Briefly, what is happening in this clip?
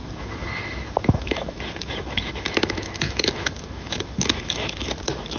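A cat chewing and crunching its food.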